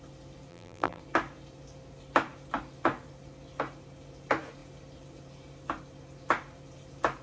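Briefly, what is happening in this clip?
Kitchen knife chopping garlic on a cutting board.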